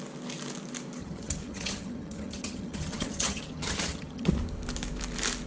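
Clear plastic packaging pouch crinkling and rustling as it is handled and opened, in irregular bursts that get louder and busier in the second half.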